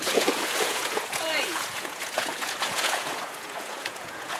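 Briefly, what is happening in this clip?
Indistinct voices talking, with water sloshing and splashing underneath.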